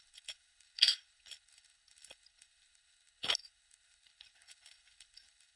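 Clicks and light knocks of a printed circuit board being pulled off and fitted into the holder of a current balance: a sharp click about a second in, another near the middle, and scattered small ticks.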